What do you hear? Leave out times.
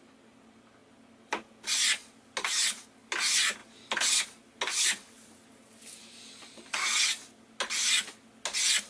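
A hand tool worked in strokes along a thin wooden strip: about a dozen short scraping strokes in two runs, with a short pause between them.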